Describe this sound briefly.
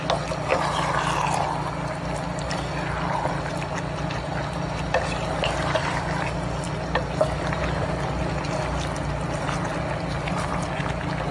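Beef-skin and petai stir-fry sauce bubbling in a pan, with soft gurgles and scattered sharp pops, over a steady low hum.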